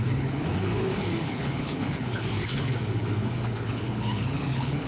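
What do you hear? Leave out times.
SDLG wheel loader's diesel engine running under work, its pitch rising and falling several times as it revs up and settles, with a few light knocks.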